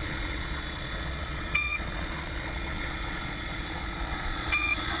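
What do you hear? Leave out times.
Small electric RC helicopter, a T-REX 450 PRO, flying with a steady whine from its motor and rotors.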